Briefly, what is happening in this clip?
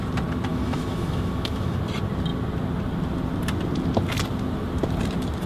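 Steady low background rumble, with scattered rustles and small clicks from a leather jacket and handheld objects being handled.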